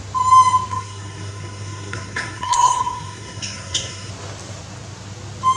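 Baby macaque giving three short, high, level-pitched coo calls of about half a second each, a couple of seconds apart, with a few brief faint squeaks in between.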